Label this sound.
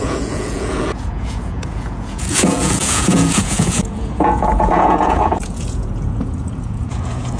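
torch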